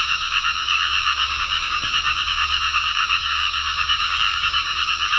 Zhonggua Rd., TaoMi Li, Puli Township - Frogs and Insects sounds
Early morning, Bird calls, Croak sounds, Insects sounds, Frogs sound
Puli Township, Nantou County, Taiwan